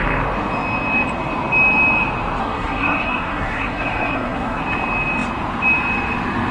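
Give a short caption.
Road traffic on a wide city street.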